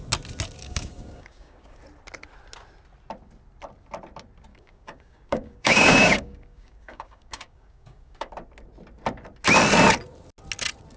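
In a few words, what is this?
cordless drill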